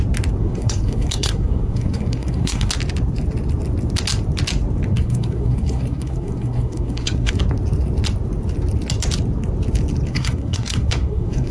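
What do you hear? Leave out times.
Siberian chipmunk gnawing and chewing a slice of pumpkin held in its paws.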